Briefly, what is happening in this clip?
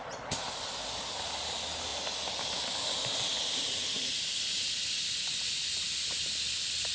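A live-steam miniature model of an NSWGR Standard Goods class locomotive runs with faint regular clicks.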